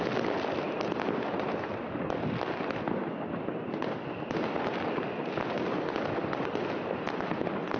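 Fireworks going off all around at once: a continuous mass of overlapping bangs and pops, with sharper single reports standing out now and then.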